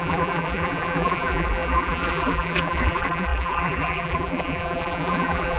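Steady low mechanical hum and rumble, with a few faint clicks.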